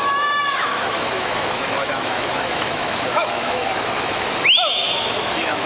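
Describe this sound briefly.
Spectators cheering and shouting in an indoor pool hall, a dense, continuous noise.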